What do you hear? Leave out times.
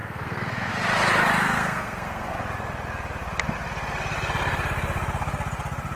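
Motorcycle engine running at low road speed with a steady pulsing rumble.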